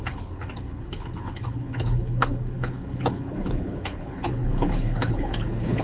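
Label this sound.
dripping oil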